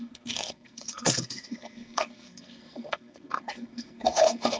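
Trading-card box being opened by hand: scattered light clicks, taps and short rustles of cardboard and packaging, over a faint steady hum.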